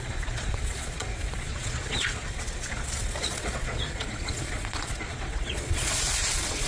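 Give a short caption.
A flock of about twenty young chicks peeping and chirping in straw bedding.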